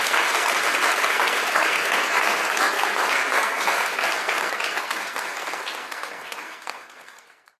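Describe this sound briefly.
Audience applauding, a dense patter of many hands clapping.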